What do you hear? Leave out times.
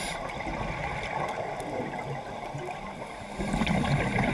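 Scuba diver breathing through a regulator underwater.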